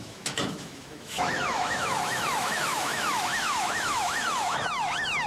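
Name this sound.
police siren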